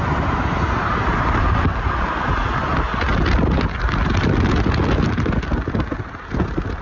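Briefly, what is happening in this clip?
Wind and road noise from a moving car.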